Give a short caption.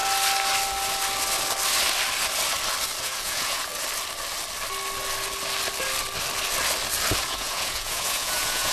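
A plastic-gloved hand kneading and squishing a wet mixture of ground beef, chopped kale and egg in a stainless steel bowl: a steady wet, squishing noise.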